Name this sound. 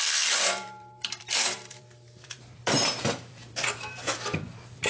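power tool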